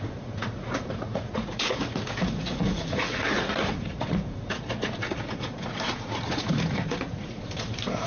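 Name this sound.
foil wrapper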